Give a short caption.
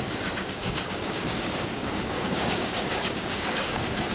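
Steel passenger carriage of a steam-hauled train running along the track, heard from an open window: a steady loud rumble and rattle of wheels on rails.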